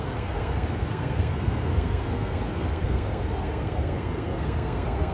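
Steady rushing noise of ocean surf and wind on the microphone, with a low rumble and no single sound standing out.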